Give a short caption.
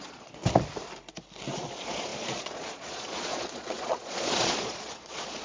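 Clear plastic wrapping crinkling and rustling as a fur coat is pulled out of it, in several swells.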